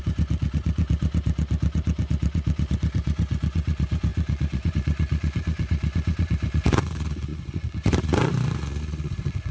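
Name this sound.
motorcycle engine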